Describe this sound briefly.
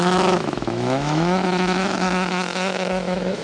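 Two rally cars, a Prodrive-built turbocharged 2.0 L Subaru Impreza and a Ford Focus RS, driven hard on a snowy road. The engine pitch climbs and drops again and again through gear changes and lifts, over a steady hiss.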